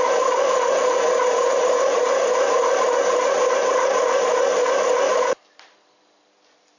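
An old bread machine's motor, its heating elements removed so it works as a dough mixer, runs at high speed with a steady whir and hum as it kneads brioche dough. It cuts off suddenly about five and a half seconds in, leaving near silence.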